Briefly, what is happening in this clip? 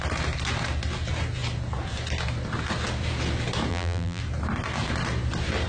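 Small scissors cutting through white wrapping, with crinkling and rustling and scattered short clicks.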